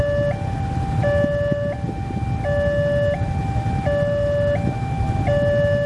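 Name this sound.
crossing alarm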